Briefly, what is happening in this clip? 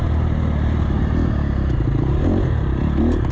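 Dirt bike engine running under constant throttle changes, its pitch rising and falling as it is ridden over rough trail, with frequent knocks from the bike over the terrain.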